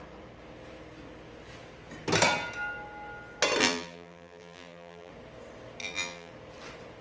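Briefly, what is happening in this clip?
Metal cookware clanking: a frying pan and aluminium pot lids being set down and handled, about five separate knocks.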